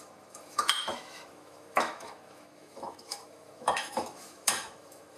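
Eggs being tapped and cracked against the rim of a glazed earthenware mixing bowl: a series of sharp knocks and clinks, roughly one a second, some in quick pairs.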